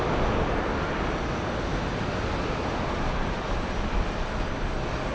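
Airbus A330-200's Rolls-Royce Trent 700 turbofans at takeoff power during climb-out just after lift-off: a steady, broad jet roar that eases slightly as the aircraft climbs away.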